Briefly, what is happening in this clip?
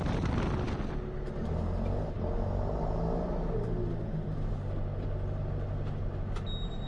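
John Deere 6230 tractor's four-cylinder turbo diesel engine running as it drives.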